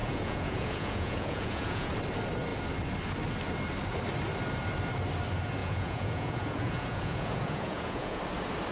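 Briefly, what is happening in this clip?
Steady wind buffeting the microphone over the low engine rumble and water wash of a harbour ferry underway.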